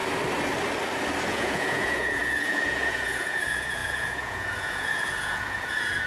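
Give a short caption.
Double-deck Intercity train rolling past close by, a steady rush of wheels on rails.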